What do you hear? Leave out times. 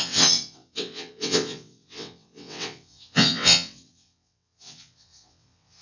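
Metal-on-metal clinks and rattles in several short bursts as a small steel tube is taken out of a lathe's three-jaw chuck and handled.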